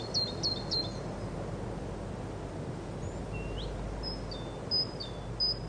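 Small birds chirping over a steady outdoor background hiss: a quick run of four chirps at the start, a rising whistled note about three seconds in, then repeated two-note chirps near the end.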